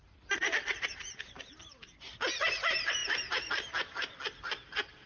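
A person laughing in rapid bursts, about five a second, in two runs with a short break about one and a half seconds in.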